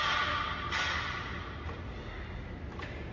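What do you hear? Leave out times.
Gym weights clanking.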